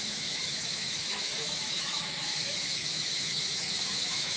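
Insect chorus: a steady, high, unbroken buzz.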